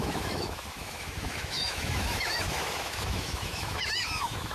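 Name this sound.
seabird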